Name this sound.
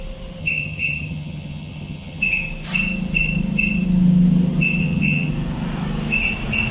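animal chirps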